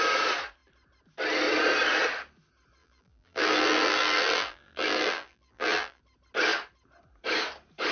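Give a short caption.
Electric drive motors and plastic gearboxes of a 1/16 RC Tiger tank whining as it moves across a wooden floor in stop-start runs.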